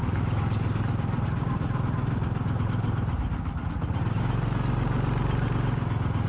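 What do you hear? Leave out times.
Kubota RT-120 Plus two-wheel tractor's single-cylinder diesel engine running steadily as a low drone while it hauls a loaded rice trailer.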